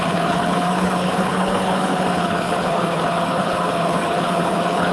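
Electric food processor motor running steadily at full speed, blending a minced meat and soy burger mixture, with a steady hum.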